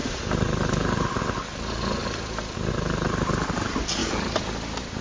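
Tabby mother cat purring steadily while her newborn kittens nurse, the low purr rising and falling every second or so.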